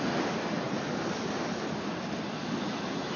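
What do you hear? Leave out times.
Loaded freight train of autorack cars rolling past at close range: a steady noise of steel wheels on rail.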